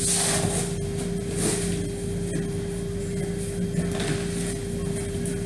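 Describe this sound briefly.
A tripod being pushed and worked down into its cardboard box: scattered scrapes and rustles of cardboard and packaging. A steady low hum runs underneath.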